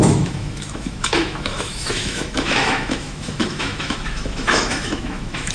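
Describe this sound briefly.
Glossy purple grape-shaped dessert shells being broken open by hand: a few sharp cracks and crinkles.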